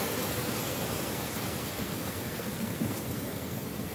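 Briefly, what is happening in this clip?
Steady low wind rumble buffeting the microphone, with sea surf beneath.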